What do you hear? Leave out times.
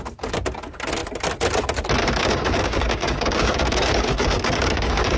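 Rain on a Jeep Wrangler, heard from inside the cabin.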